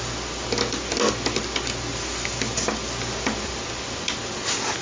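A few scattered light clicks and taps, one sharper than the rest about a second in: metal tweezers working tiny screws out of a smartwatch's main board and setting them down on the bench.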